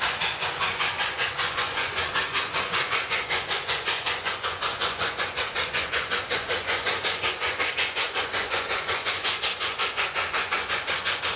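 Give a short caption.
Norfolk & Western 611, a Class J 4-8-4 steam locomotive, working hard as it pulls a passenger train away from a stop: a quick, even beat of exhaust chuffs with steam hissing.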